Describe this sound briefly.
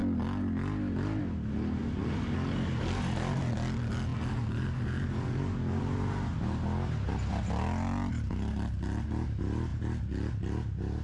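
ATV engine running under load off-road and revving, its pitch rising and falling.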